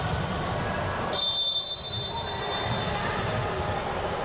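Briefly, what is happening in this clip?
Indoor volleyball play in a large, echoing sports hall.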